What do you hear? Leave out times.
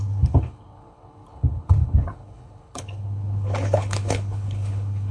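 Steady electrical hum of a glass-top electric hob heating a pan of oil.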